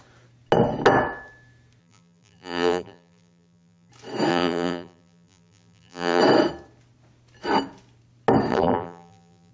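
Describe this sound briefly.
A dish slid across a table again and again.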